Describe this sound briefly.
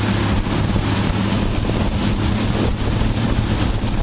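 Small outboard motor on a Gheenoe skiff running steadily at speed, a constant low hum under the rush of water along the hull, with wind buffeting the microphone.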